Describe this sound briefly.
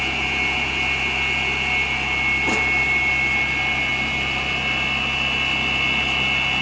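Hartnett 13 hp petrol log saw with a 700 mm circular blade running steadily, its engine humming under a high steady whine.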